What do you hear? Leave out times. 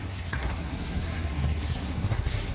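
A steady low mechanical rumble, like a motor or large burner running, with a few faint clicks and knocks over it.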